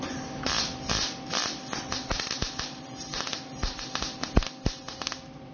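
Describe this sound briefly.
Lincoln Electric MIG welder tack-welding a steel frame.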